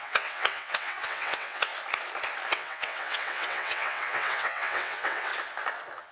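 Audience applauding, with sharp regular claps close to the microphone about three times a second. The applause dies away near the end.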